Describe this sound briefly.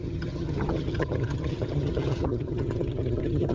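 Riding a bike down a rough gravel track: steady wind rumble on the microphone, with the tyres and frame rattling and clattering over loose stones.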